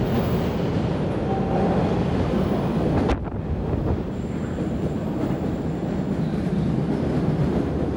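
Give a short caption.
MBTA Red Line subway train pulling into an underground station, with a steady rumble of the cars on the rails.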